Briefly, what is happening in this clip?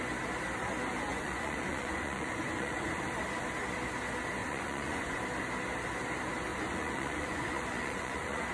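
Steady drone of running factory machinery with a few held tones over it, unchanging throughout.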